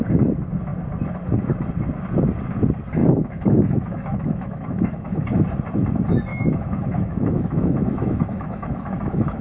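Heavy demolition machinery working: a continuous low rumble with irregular clanks and knocks about twice a second, and faint high metallic squeaks from about the middle on.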